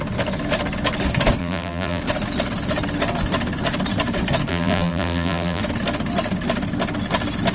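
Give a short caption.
Domestic side-shaft hit-and-miss gas engine running.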